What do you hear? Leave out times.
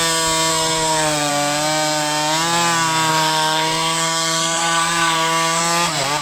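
Big piped and ported two-stroke chainsaw with a tuned expansion-pipe exhaust, cutting through a thick log at high revs.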